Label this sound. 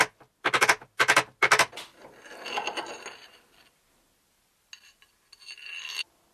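hand tool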